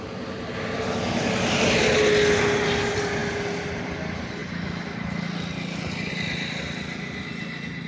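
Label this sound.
vehicle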